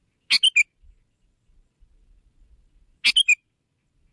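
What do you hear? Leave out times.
Sooty-headed bulbul (kutilang) calling.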